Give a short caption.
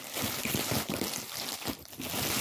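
A silver foil bubble-insulated cooler bag crinkling and crackling as it is opened and a husky pushes its nose into it. The crinkling is irregular.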